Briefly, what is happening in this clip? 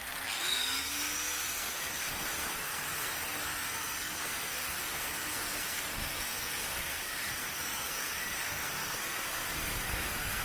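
Angle grinder with a cutting disc running steadily while it cuts into the steel core of a microwave oven transformer, its whine now and then sweeping down and back up in pitch.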